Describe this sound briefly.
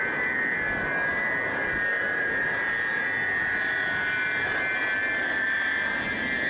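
Ilyushin Il-76TD's four Soloviev D-30KP turbofan engines passing by.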